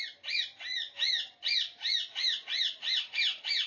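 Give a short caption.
Indian ringneck parakeet calling.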